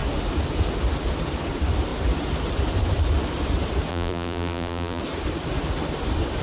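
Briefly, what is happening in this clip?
Water pouring over a small concrete spillway into a creek pool: a steady, even rushing.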